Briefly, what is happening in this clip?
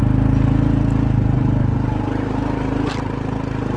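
Small motorbike engine running steadily at road speed, heard from the pillion seat.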